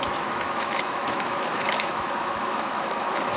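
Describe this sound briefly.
Steady sizzling and fine crackling of a flatbread pancake frying in a pan on an induction cooktop, with crinkling and rattling as an instant-ramen packet is opened and the dry noodle block and seasoning go into a glass bowl.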